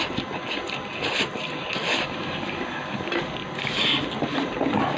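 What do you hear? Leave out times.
A person eating instant noodles: a string of short, sharp slurps and sniffs.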